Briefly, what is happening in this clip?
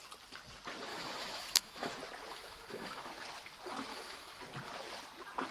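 Feet in plastic clog sandals wading through shallow floodwater, with a splash and slosh at each step, over the steady patter of rain on the water's surface.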